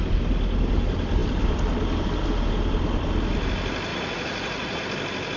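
Sailboat's inboard engine running at low revs, a steady low rumble that drops to a quieter hum about three and a half seconds in.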